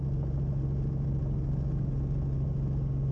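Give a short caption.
Helicopter running, heard from inside the cabin: a loud, unbroken drone with one strong low hum and a steady rumble beneath it.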